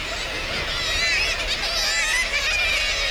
Bempton, UK - Kittiwake soundscape ...
Kittiwake soundscape ... RSPB Bempton Cliffs ... kittiwake calls and flight calls ... guillemot and gannet calls ... open lavalier mics on the end of a fishing landing net pole ... warm sunny morning ...